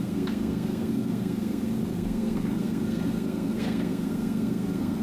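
Room tone: a steady low mechanical hum, with two faint clicks, one about half a second in and one about four seconds in.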